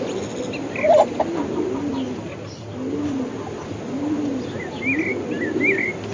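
Pigeons cooing: a run of low coos, about one a second, with short high chirps of small birds near the end.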